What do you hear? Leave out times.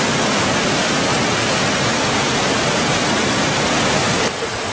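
Rushing water of small waterfalls on the Asopos river pouring over rock: a steady hiss of falling water.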